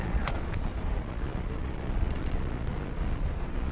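Two soft computer mouse clicks about half a second in, then a brief cluster of faint high ticks near the middle, over low steady room noise.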